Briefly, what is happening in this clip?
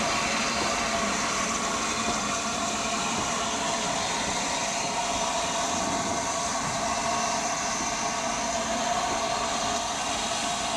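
Steam-hauled passenger train, led by A1 Pacific locomotive 60163 Tornado, passing close by at low speed: a steady, even hiss with the running of the coaches' wheels on the rails.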